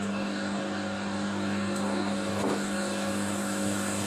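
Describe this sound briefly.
Samsung front-loading washing machine running a wash: its motor hums steadily as the drum turns the soapy load.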